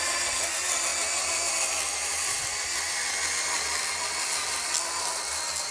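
Bosch EasyCut 12 Nanoblade saw, a 12 V cordless saw with a small chain blade, running steadily as it rips lengthwise through 18 mm OSB board. The motor is under some feed pressure, which can be heard in it, but it is not straining.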